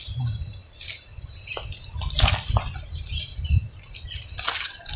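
Star apple (kenitu) leaves and twigs rustling and crackling as ripe fruit is picked by hand from the branches: a handful of short, irregular crackles and snaps.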